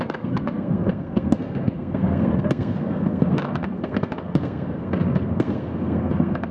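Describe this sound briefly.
Aerial fireworks display: shells bursting in a rapid, continuous barrage of sharp bangs, many overlapping, with no let-up.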